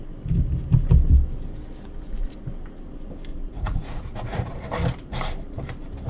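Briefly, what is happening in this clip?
Trading cards being handled and set down on a table.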